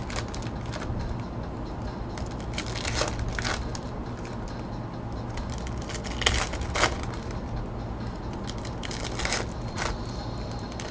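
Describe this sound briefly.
Foil trading-card packs being torn open and crinkled by hand, with cards handled in between. It comes as faint, short, irregular bursts of crackling.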